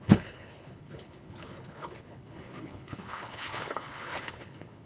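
Handling on a workbench: one sharp knock about a third of a second in and a few soft clicks, then a rustle of a sheet being picked up and handled from about three to four and a half seconds.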